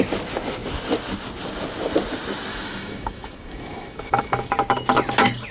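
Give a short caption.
Dry pig feed, grower pellets mixed with soybean meal, pouring from a plastic bucket into a feeder as a rush with many small ticks.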